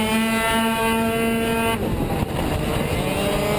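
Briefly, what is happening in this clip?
Kymco Super 9 70 cc two-stroke racing scooter engine at full throttle. It holds a steady high-pitched note, and several times the revs drop suddenly as the rider backs off for a corner.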